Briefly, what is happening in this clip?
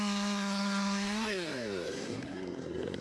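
Two-stroke chainsaw cutting elm wood.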